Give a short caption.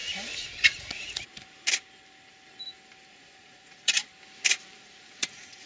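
A scatter of sharp clicks, about a dozen.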